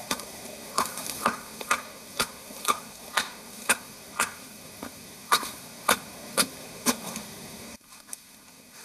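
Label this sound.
wood striking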